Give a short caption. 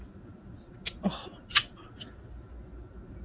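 Folding pocketknife being opened and closed in the hand: four short sharp clicks of the blade and lock.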